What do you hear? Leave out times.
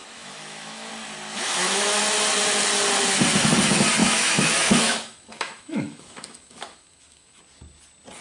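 Power drill running.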